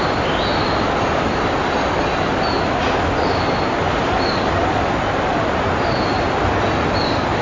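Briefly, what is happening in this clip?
Outdoor ambience.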